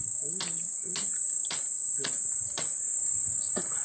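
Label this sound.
machete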